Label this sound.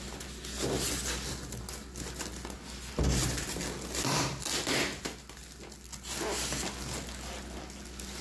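plastic bag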